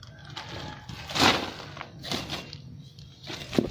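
Sandy soil pouring out of a woven plastic cement sack into a plant pot, with the sack rustling. There is one louder rush about one and a half seconds in, and a few sharp knocks near the end.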